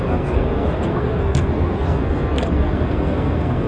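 Outdoor urban ambience: a steady low rumble with an indistinct murmur of background voices, and a few short sharp clicks about a second and a half apart.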